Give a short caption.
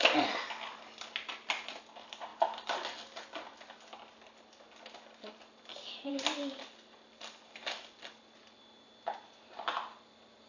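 A small cardboard toy box and its clear plastic wrap being opened by hand.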